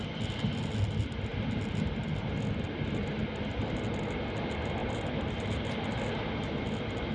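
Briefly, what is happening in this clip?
Hokuriku Shinkansen train heard from inside the passenger cabin at running speed: a steady, deep rumble of wheels and air, with a few faint steady high tones over it.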